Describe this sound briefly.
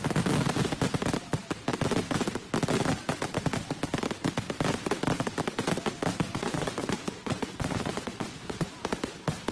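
Fireworks display finale.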